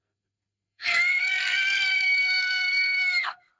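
A long, high-pitched scream of terror held steady on one pitch for about two and a half seconds, starting about half a second in and cutting off sharply.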